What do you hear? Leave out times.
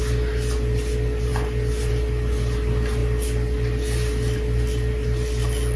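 A spatula scraping cake batter out of a mixing bowl in faint, irregular strokes, over a steady low hum and a constant faint tone.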